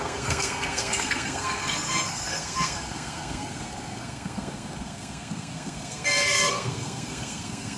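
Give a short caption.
Large buses' diesel engines running as they pull away, a steady low rumble.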